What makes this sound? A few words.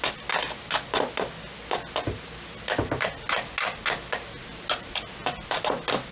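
plastic fork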